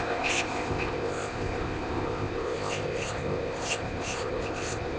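Charcoal scratching across drawing paper in short strokes: two near the start, then a quick run of about six from about three seconds in.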